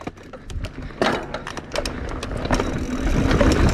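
Mountain bike rolling fast down a dirt trail: tyres on dirt, the bike rattling and clicking over bumps, and wind on the camera microphone growing louder as speed builds from about a second in.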